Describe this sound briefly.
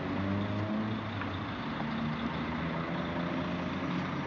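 Steady city traffic noise, with a coach bus's engine passing close by.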